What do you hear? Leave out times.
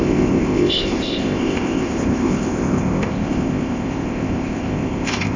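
Steady din of a busy street with background chatter.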